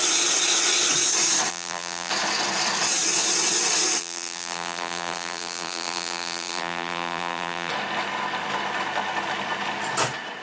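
Lathe tool cutting a cast iron backplate on a 1966 Colchester Bantam lathe: a steady gritty scraping hiss over the running lathe, easing off in steps partway through. A sharp click comes near the end, and the sound then fades.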